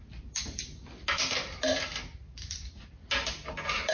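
Light metallic clicking and clinking of a spark plug socket on a long extension as loosened spark plugs are unscrewed from the cylinder head of a Ford 4.6L four-valve DOHC V8, in three short clusters with a sharper click near the end.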